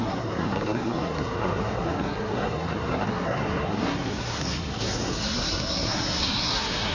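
Heavy wind rushing over the microphone of a motorcycle riding at speed, with the engine running underneath. From about halfway through, a thin high tone slides slowly downward.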